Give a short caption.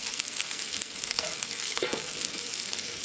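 Rice frying in a wok over a gas burner: a steady sizzle, with a metal ladle scraping and knocking against the wok as the rice is tossed and stirred.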